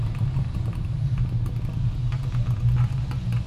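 Scissors snipping through plastic garden mesh: a run of small, irregular clicks as the strands are cut, over a steady low hum.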